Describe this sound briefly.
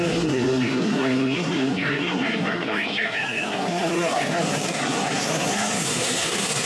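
Drag-racing car engines running loud down a drag strip.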